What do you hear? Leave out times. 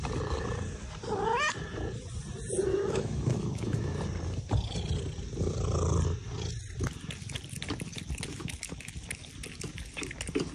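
Domestic cats purring up close.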